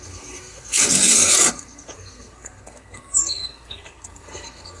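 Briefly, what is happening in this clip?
Tableware handled on a table.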